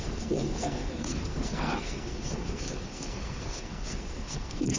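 Pencil lead scratching faintly across paper in a series of short strokes. A brief, louder sound comes near the end.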